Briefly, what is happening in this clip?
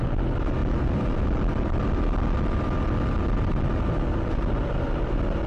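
Honda CBR500R parallel-twin motorcycle engine running at a steady cruising speed, its note drifting slowly up and down, under constant loud wind rush on a bike-mounted camera.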